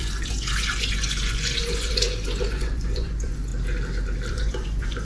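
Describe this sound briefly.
Hot bacon grease poured from a pan through the mesh strainer of a grease container.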